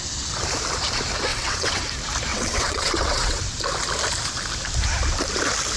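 A hooked fish thrashing and splashing at the surface of the water, loudest about halfway through and again near the end, over wind rumbling on the microphone.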